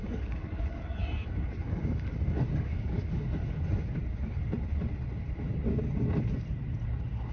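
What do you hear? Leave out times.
JR West 207 series 1000-subseries electric train running at speed, heard from the driver's cab: a steady rumble of wheels on rail with a faint steady whine on top.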